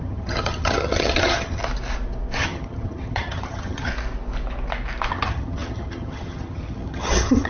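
Cardboard pie box being handled: rustling and scraping as a deep-fried pastry is slid into it and the flap is folded shut, with scattered light clicks.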